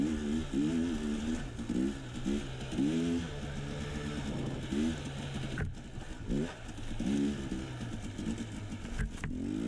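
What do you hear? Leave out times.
KTM enduro dirt bike engine being ridden, its pitch rising and falling over and over as the throttle is opened and closed.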